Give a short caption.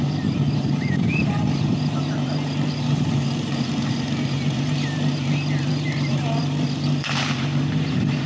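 Small engine of a portable fire pump idling steadily.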